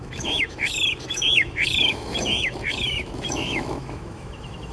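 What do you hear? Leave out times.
Common myna calling in two runs of quick, varied chirping notes.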